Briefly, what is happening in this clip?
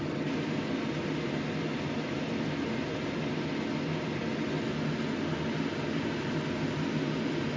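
Steady whirring drone of a kitchen fan running while a lidded pan cooks on the stove.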